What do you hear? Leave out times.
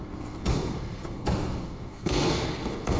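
Heavy medicine ball thrown back and forth between two partners at a fast pace.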